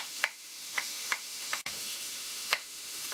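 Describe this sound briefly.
Chef's knife chopping onion on a wooden cutting board.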